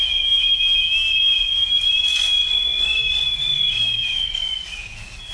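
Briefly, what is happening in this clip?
Small duct flutes (flautas de pico) played.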